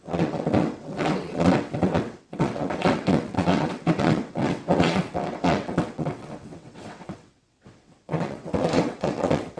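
Eight-week-old Siberian husky puppy play-growling in short bursts while digging and pawing at a cushion dog bed, with scratching and thumps on the cushion. It stops briefly about two-thirds of the way through, then starts again.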